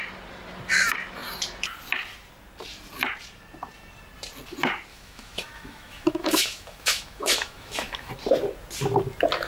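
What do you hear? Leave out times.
Kitchen knife slicing carrots on a wooden chopping board.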